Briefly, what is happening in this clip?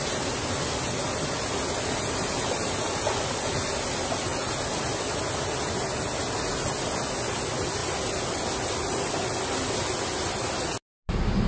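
Fast-flowing floodwater rushing through a street, a loud steady roar of water.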